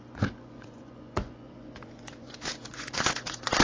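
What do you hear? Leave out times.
Foil trading-card pack being torn open and crinkled.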